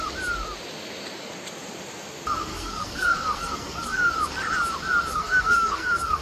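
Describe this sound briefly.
Animal calls.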